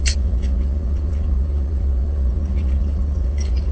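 Car idling, a steady low rumble with a faint hum, heard from inside the cabin. A few light clicks come from someone eating sushi with chopsticks.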